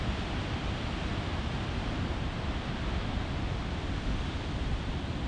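Steady rush of heavy ocean surf breaking, with wind buffeting the microphone.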